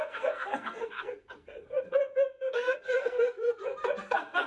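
A woman laughing hard, in long runs of repeated high peals with a brief pause for breath partway through.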